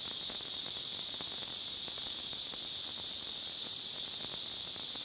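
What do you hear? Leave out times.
Steady, high-pitched chorus of summer insects, unbroken and unchanging.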